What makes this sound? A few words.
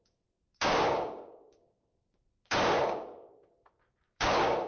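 pistol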